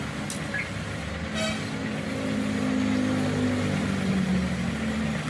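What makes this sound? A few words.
engine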